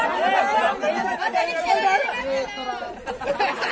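A group of young men talking and calling out over one another in lively, overlapping chatter.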